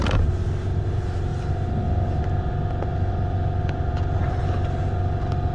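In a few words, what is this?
car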